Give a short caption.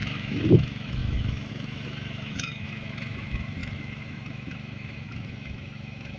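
Engine of a walk-behind power tiller running steadily as it churns a flooded paddy field, growing gradually fainter as it moves away.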